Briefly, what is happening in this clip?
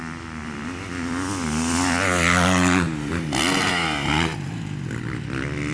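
Motocross dirt bike engines revving as riders accelerate and shift around the track, the pitch repeatedly rising and falling.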